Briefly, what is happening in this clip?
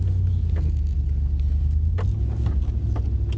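A first-generation Toyota Tundra on studded Nokian Hakkapeliitta tyres, heard from inside the cab while it drives slowly through packed snow. The low drone of engine and tyres rises and falls in pitch several times as the truck speeds up and slows, with scattered clicks and rattles on top.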